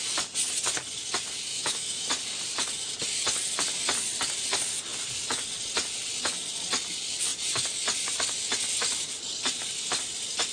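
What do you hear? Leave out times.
Three-servo hexapod robot walking.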